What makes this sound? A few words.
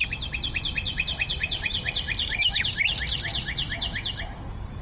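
bird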